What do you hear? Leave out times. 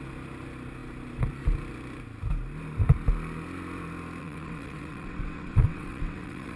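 Honda FourTrax ATV's single-cylinder four-stroke engine running under way, its pitch rising and falling several times as the throttle changes.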